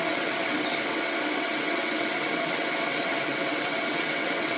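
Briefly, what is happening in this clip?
Crank grinding machine running, its wheel grinding the worn bush journal of a submersible motor rotor shaft down to size under flowing coolant. It makes a steady mechanical hum with many steady tones and a hiss.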